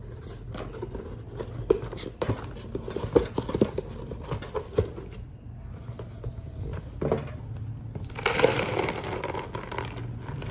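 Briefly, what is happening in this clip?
Packaging crinkling and small handling clicks.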